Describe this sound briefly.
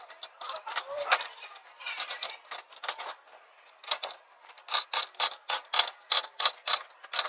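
Wood chisel snapping out the thin leaves of timber left between saw kerfs in a beam: a quick, irregular run of sharp cracks and clicks as the slivers break off.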